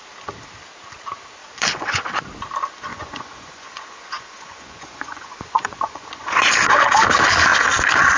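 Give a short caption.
Underwater sound heard through an action camera's waterproof housing during a freedive.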